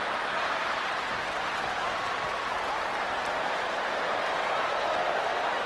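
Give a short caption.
Large audience applauding steadily, with a few voices faintly audible in the crowd.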